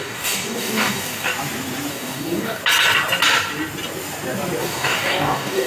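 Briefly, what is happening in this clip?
Sharp metallic taps of a hammer on steel plate.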